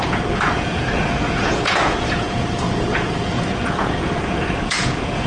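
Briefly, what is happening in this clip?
Kitchen handling sounds.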